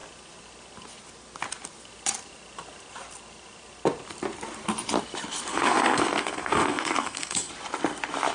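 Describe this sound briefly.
Puzzle pieces and a cardboard jigsaw puzzle box being handled. First come a few light clicks and taps.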